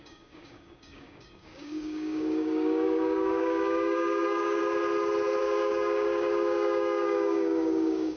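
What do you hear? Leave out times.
Jeddo Coal No. 85 steam locomotive's whistle sounding a chord of several notes in the grade-crossing pattern: two long blasts, a short one and a final long one, each sagging a little in pitch as it ends. A faint hiss of steam runs underneath.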